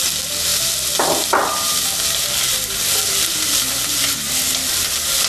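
Diced carrots, onions and garlic sizzling in oil in a non-stick saucepan while a plastic spatula stirs them, scraping and tapping against the pan, with one louder scrape about one and a half seconds in.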